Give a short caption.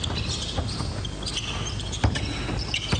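Live basketball play on a wooden court in a large, echoing gym: sneakers squeaking and a ball bouncing.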